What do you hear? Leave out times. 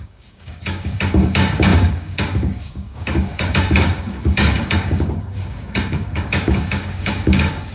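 Copper pipes being handled and fitted with pipe clips against a wall: irregular clicks, knocks and scraping.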